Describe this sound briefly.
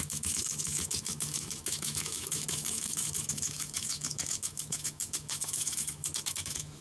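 Coffee beans clicking and rattling against one another as a wooden spoon pushes them around in epoxy resin.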